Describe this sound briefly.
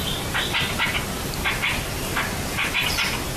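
Chestnut-tailed starlings calling.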